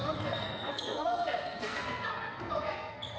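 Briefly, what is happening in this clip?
Basketball bouncing several times on a wooden gym floor during play, echoing in a large hall, with players calling out.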